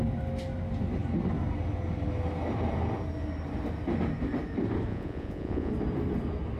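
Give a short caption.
Running noise inside a JR E531 series electric commuter train's motor car as it brakes for a station: wheels clicking over rail joints over a steady rumble.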